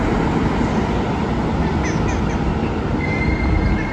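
Trilex regional train rumbling as it pulls out along the platform, with a thin steady wheel squeal setting in about three seconds in.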